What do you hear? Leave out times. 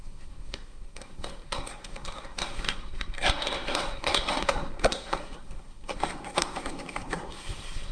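Carpenter's pencil scratching in quick strokes as it is drawn along the edge of a plywood door panel against a trailer's body, scribing a trim line.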